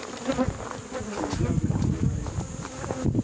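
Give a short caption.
Honey bees from a disturbed basket hive buzzing thickly around the microphone, with single bees passing close so the pitch wavers up and down. Occasional knocks and low rumble from the camera being handled.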